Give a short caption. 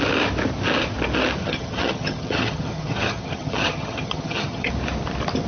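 Mouth chewing Popchips, thin popped (not fried) potato chips.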